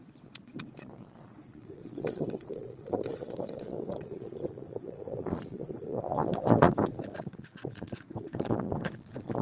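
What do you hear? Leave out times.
A knife blade cutting and prying through the thin sheet metal of an empty green bean can, an uneven scraping and crinkling of tin with scattered sharp clicks.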